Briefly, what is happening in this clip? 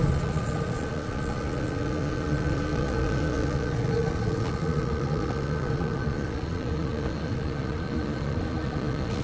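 Haas VF-3 vertical machining center milling a metal block: a steady spindle whine and cutting hum.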